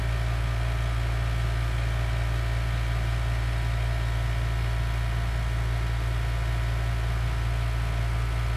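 Steady low hum with an even hiss over it and a few faint steady tones above, unchanging: background machine or electrical hum in the room.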